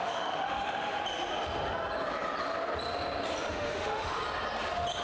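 Basketball game sounds: a ball bouncing on the hardwood court in irregular dull thuds, short high shoe squeaks, and voices of players and spectators in the hall.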